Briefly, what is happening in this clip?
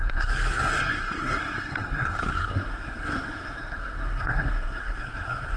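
A 160 cc pit bike's single-cylinder four-stroke engine running at low revs as the bike is edged through mud, with a few sharp knocks and scrapes along the way.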